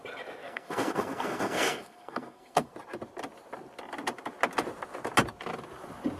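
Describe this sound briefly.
Plastic centre-dash trim of a 2010 Hyundai Santa Fe being pushed and pried into place: a series of sharp clicks and knocks.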